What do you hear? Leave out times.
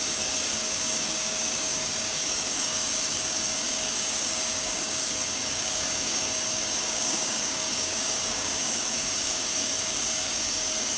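Pressure cooker at full pressure, steam hissing steadily from its valve, with a faint steady tone underneath.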